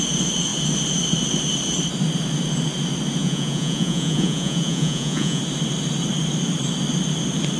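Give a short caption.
Steady, high-pitched drone of tropical forest insects, several held tones sounding together.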